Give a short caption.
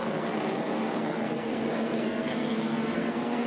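A pack of production-based race cars, Ford Mustangs among them, running at race pace. Their engines blend into a steady, many-note drone whose pitch drifts slowly as the cars pass through the corner.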